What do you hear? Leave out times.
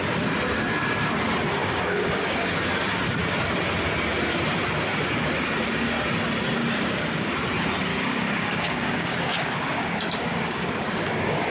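Steady rumbling ride noise of a two-wheeler moving along paved streets.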